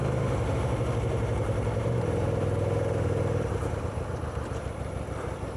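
Hyosung GT125R's small 125 cc V-twin engine running at low revs as the bike moves slowly; the engine note changes pitch a couple of times and eases off and quietens about three and a half seconds in.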